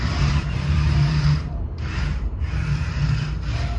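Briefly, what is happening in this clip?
Small DC gear motors of an Arduino robot car running, with a low hum and a rough rolling scrape, dipping briefly a few times.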